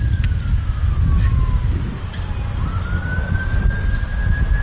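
Emergency vehicle siren wailing, a single tone slowly rising and falling, over wind buffeting the microphone.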